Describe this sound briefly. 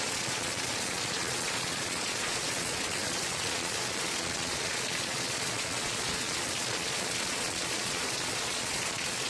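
Heavy rain falling steadily on paved ground and into standing water, a dense even hiss of drops pattering and splashing.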